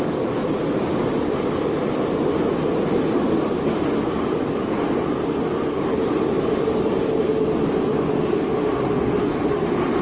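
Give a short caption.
Soviet Ezh3 metro train running between stations: a steady, loud rumble of wheels and running gear with a humming drone that slowly drops in pitch.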